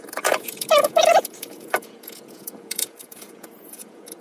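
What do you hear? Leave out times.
Gloved hands handling and screwing together a small plastic LED lamp.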